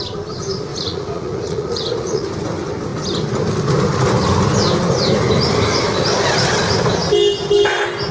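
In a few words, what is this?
street ambience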